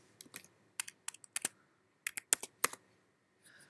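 Typing on a computer keyboard: about a dozen sharp key clicks in two quick runs as numbers are entered.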